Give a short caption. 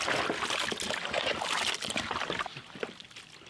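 Hands squeezing and turning a large mass of raw goat meat pieces coated in yogurt marinade in a metal basin.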